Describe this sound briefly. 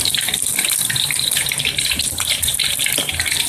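Flour-battered chicken pieces deep-frying in hot oil in a wok: a steady sizzle dense with small crackles and pops.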